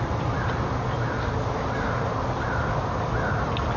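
Crow cawing in a steady series, about one call every two-thirds of a second, over a faint steady low hum.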